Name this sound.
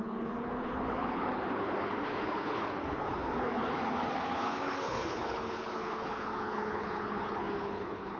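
sports car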